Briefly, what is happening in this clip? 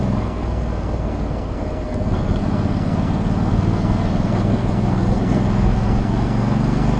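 Suzuki V-Strom 650's V-twin engine running under way, its pitch rising and falling with the throttle, over a rush of wind and gravel noise.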